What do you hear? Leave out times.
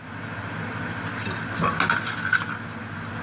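A metal spoon beating a wet mixture in a plastic bowl, with irregular clicks and taps of the spoon against the bowl over a steady background hum.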